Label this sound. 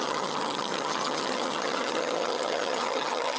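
running water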